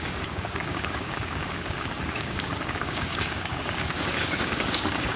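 Silver carp curry gravy simmering in a pot, a steady patter of many small bubbles.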